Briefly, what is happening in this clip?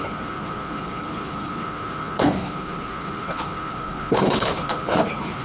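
Scattered clanks and knocks of tools and metal transmission parts being handled during a bench teardown of a 4L80E automatic transmission, some hits ringing briefly.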